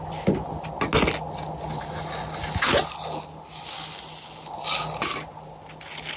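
Small plastic cups clicking sharply a few times as they are handled, then a soft rustle as small foam beads are poured onto slime in a glass tray.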